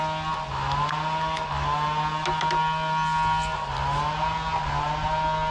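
Small gasoline engine of a power sprayer running steadily, its speed drifting slightly up and down. A few short clicks come about one and two and a half seconds in.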